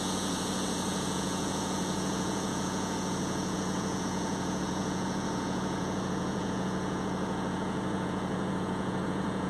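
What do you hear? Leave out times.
Diesel engine of a JCB 803Plus mini excavator running.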